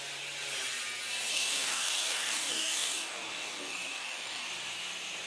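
Steady noise of wood being worked by a machine in a furniture workshop, without separate strokes, louder from about one and a half to three seconds in.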